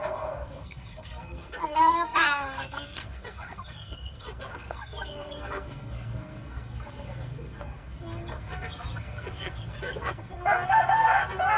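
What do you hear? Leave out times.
Young roosters of a Cuban breed clucking and calling.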